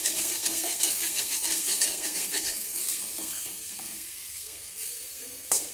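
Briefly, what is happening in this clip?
Spatula stirring and scraping masala-coated chicken pieces in a sizzling metal kadai, dry-roasting them in oil.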